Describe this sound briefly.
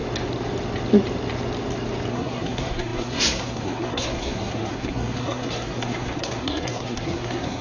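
A puppy eating from a plate of meat chunks: scattered small clicks and smacks of chewing and of the plate over a steady low hum.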